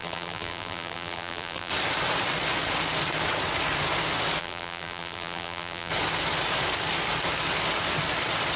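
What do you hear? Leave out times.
Heavy rain hissing steadily on a car's roof and windshield, heard from inside the cabin, over the low hum of the engine and wet-road tyre noise.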